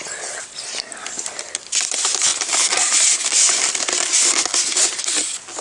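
Rustling, crinkling handling noise with a few sharp clicks, louder and denser from about one and a half seconds in, then easing off near the end.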